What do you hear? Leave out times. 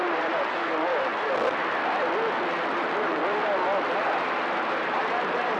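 CB radio receiver on channel 28 playing distant long-range skip signals: loud static with faint, garbled, overlapping voices and a few short clusters of steady whistle tones.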